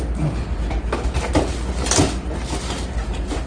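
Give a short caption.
Cardboard box and plastic-wrapped pizza peel being handled: rustling and several knocks.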